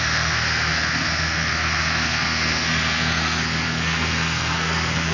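Steady rushing hiss of a large lake fountain's water spray, with a low steady hum under it.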